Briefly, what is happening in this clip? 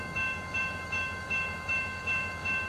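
Railroad grade-crossing bell ringing with an even, steady pulse while a diesel freight locomotive rumbles by.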